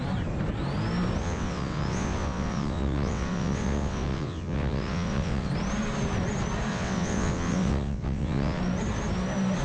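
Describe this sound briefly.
Supercharged mini jet boat engine running hard, its high supercharger whine rising and falling as the throttle is eased off and back on several times.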